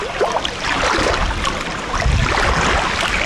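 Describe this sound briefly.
Sea water splashing and sloshing around an inflatable air mattress as it is paddled by hand, in irregular surges, with a low wind rumble on the microphone.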